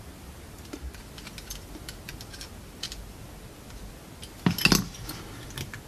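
Light metallic clicks and taps of tools and small parts while a cassette deck's small 12 V DC motor is worked on to get it off and open, with a louder clatter of several sharp clicks about five seconds in.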